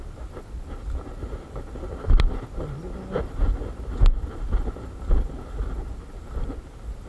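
A hiker's footsteps on a dirt jungle trail, with wind and handling noise rumbling on the phone's microphone. Two louder knocks stand out near the middle, about two seconds apart.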